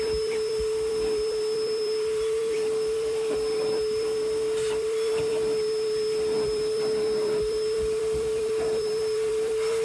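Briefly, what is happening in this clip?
Vacuum cleaner running steadily, a constant whine over the rush of air.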